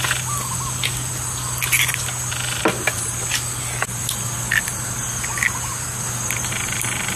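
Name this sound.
egg cracking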